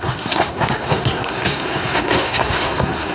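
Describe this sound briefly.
Irregular clicks, light knocks and rustling of things being handled in a plastic tub.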